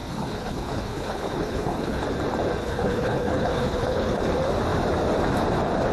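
Toyota 4Runner driving on a back road: a steady engine drone and road noise with scattered knocks, growing louder through the second half.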